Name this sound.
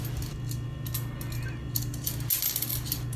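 coins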